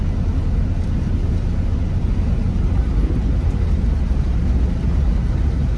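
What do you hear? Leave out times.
2002 Jeep Grand Cherokee heard from inside the cabin, pulling away and accelerating.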